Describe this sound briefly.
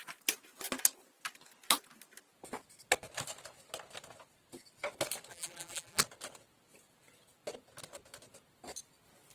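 Exin Castillos plastic building bricks being handled and pressed into place: irregular clicks and small clatters of plastic on plastic, coming in clusters with brief pauses.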